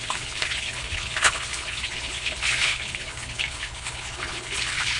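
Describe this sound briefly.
Batter-coated chicken bones deep-frying in hot oil in a wok.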